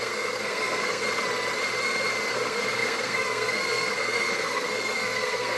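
Breville Barista Express espresso machine running with a steady mechanical hum for about six seconds, then stopping suddenly near the end.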